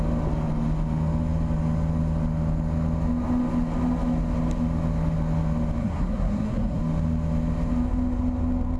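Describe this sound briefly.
Motorboat engine running steadily at speed, its pitch shifting slightly a couple of times, with water rushing past the hull.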